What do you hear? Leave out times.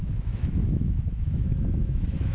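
Wind buffeting the microphone: a loud, steady low rumble.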